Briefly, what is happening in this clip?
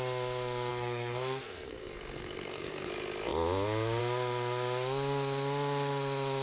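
Two-stroke chainsaw on a mini mill ripping lengthwise through a log, running at high speed under load.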